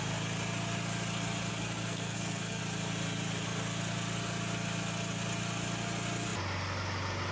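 Engine-driven hydraulic power running the Ditch Witch PB30 pipe-bursting unit, a loud, steady drone as it pulls the new polyethylene pipe through the old concrete sewer pipe. About six and a half seconds in, the drone drops to a lower pitch.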